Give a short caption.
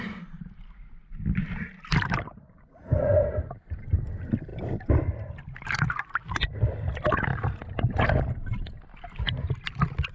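Seawater sloshing and gurgling around a diver's camera at the surface and underwater, with muffled bubbling and many sharp, irregular clicks and knocks.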